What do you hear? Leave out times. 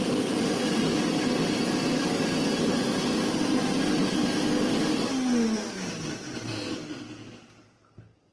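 Electric mixer grinder switched on and running at full speed, blending eggs and sunflower oil into mayonnaise.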